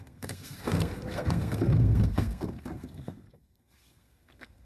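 A kayak hull and paddle being handled at the water's edge: uneven hollow knocks, scrapes and rustling that stop about three and a half seconds in, followed by a few faint clicks.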